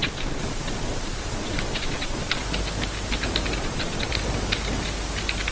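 Computer keyboard keys clicking as a web address is typed, in short irregular runs of keystrokes, over a steady background hiss.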